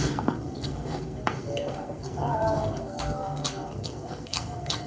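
Close-up chewing of a hand-fed mouthful of rice and side dishes, with scattered wet mouth clicks and smacks.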